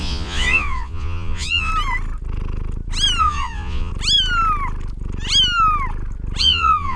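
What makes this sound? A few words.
cat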